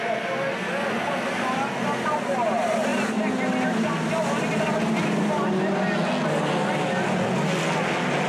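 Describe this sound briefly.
A pack of sport compact race cars running together on a dirt oval, many engines revving and easing off at once as the field races.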